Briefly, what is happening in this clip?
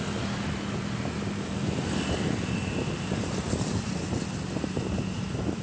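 Motorcycle engine running at a steady speed while riding past slow-moving traffic, with wind rumbling on the microphone.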